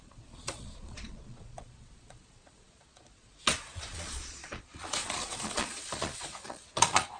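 A faint low rumble for about two seconds, then after a short pause a run of small clicks, knocks and rustles from a plastic Barbie Dream Closet toy being handled, with two sharper clicks near the end.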